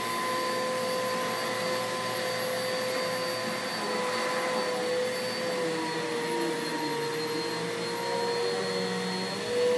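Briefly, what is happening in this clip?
Bissell 6583 vacuum cleaner running steadily as it is pushed over carpet, its motor giving a constant whine that wavers slightly in pitch.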